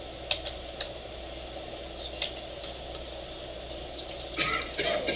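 Typing on a computer keyboard: a few scattered keystrokes, then a quick run of keys near the end, over a faint steady hum.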